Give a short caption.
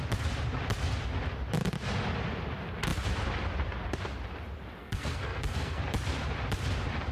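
Daytime aerial fireworks barrage.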